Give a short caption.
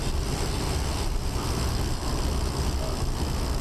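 Steady wind rumble and tyre noise picked up by a camera riding on a moving road bike.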